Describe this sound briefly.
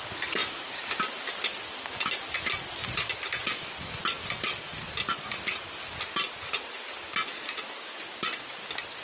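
Metal cooking pots (a kaldero and a casserole) hanging on a walking hiker's back, clanking against each other with each step.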